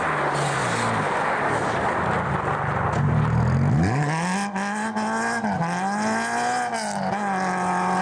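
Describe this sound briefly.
Rally cars driven flat out on a snow stage, engines revving high and dropping again and again as each car passes. Several cars are heard in turn, with abrupt cuts between them.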